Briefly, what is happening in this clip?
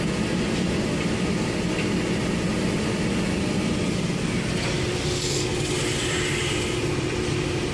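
Sumitomo excavator's diesel engine running steadily, heard from inside the cab.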